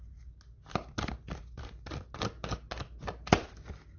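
A deck of oracle cards being shuffled by hand: a run of irregular soft clicks and slaps, the loudest shortly before the end.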